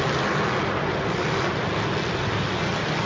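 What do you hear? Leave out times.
Many demolition derby cars' engines running and revving together in a loud, continuous din, with the pitch wavering as drivers rev up to ram one another.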